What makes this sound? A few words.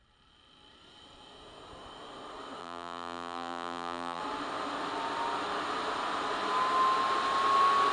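electric motor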